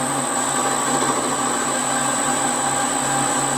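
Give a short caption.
Warco milling machine running with a steady high whine and gear hum as an end mill cuts away the bearing-holder boss on a cast end plate.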